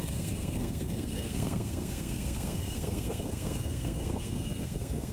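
Wind buffeting the microphone of a camera riding along on a moving bicycle: a steady, loud, low rumble.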